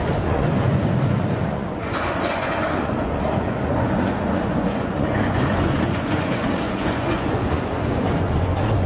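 Small steel roller coaster train (an E&F Miler coaster) running along its track: a steady rumble and clatter of wheels on steel rail, growing brighter about two seconds in.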